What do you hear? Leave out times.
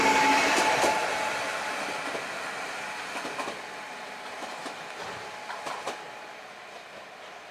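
Pesa Elf 2 (48WEc) electric multiple unit running past at close range, its traction drive whining in several steady tones over the running noise of wheels on rail.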